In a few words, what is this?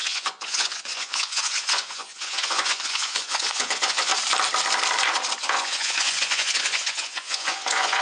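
packaging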